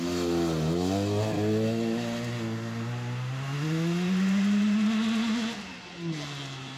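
Rally Trabant's two-cylinder two-stroke engine at high revs as the car takes a gravel corner. The pitch dips, then climbs steadily to a peak, cuts off sharply about five seconds in, and picks up again at a steadier, lower pitch as the car pulls away.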